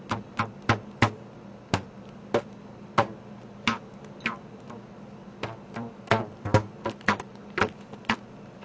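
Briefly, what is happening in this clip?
A stretched rubber band plucked over and over by hand.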